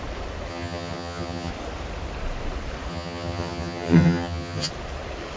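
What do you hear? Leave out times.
Small, shallow river flowing steadily over stones.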